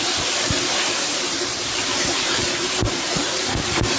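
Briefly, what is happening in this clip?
Ground beef sizzling in a non-stick skillet as a steady hiss, with scattered clicks and taps of a utensil breaking up the meat against the pan.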